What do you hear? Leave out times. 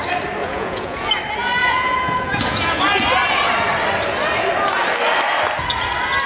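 Live game sound in a basketball arena: a basketball being dribbled on the hardwood court, with short sharp bounces, under players', coaches' and spectators' voices calling out, echoing in the large gym.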